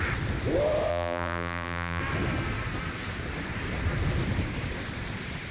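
Soundtrack effects of a monster's destruction: a dense, steady rumble like thunder or an eruption, with one short wailing cry about half a second in, slowly dying away.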